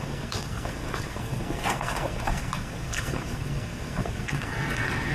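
Mouth sounds of someone eating: soft chewing with scattered short smacking clicks, over a faint steady low hum.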